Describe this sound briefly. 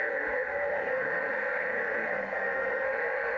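Steady static from an HR2510 radio's speaker tuned to 27.085 MHz with no one transmitting, a constant hiss with faint steady tones in it.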